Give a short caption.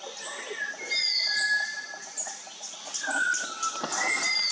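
Malabar whistling thrush calling: several clear whistled phrases, some notes sliding down in pitch.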